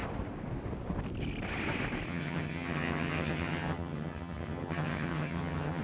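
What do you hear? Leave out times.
Wind buffeting the microphone of a camera on a moving bicycle: a loud, continuous rumble.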